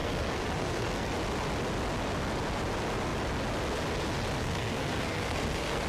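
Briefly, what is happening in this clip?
RS-25 liquid-hydrogen/liquid-oxygen rocket engine firing at steady thrust in a static test, a loud, continuous rushing noise from deep rumble to hiss that holds level without a break.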